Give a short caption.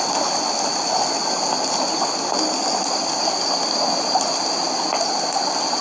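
Campfire crackling with scattered sharp pops, over a steady high chirring of crickets.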